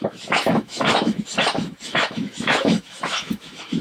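A dog barking in a run of short barks, about two a second.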